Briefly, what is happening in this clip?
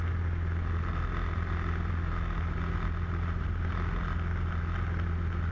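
Light aircraft's piston engine and propeller running steadily in flight, heard from inside the cockpit as a continuous low drone.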